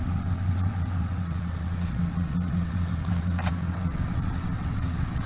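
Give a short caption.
Engine of a classic red Ford pickup idling with a steady low rumble.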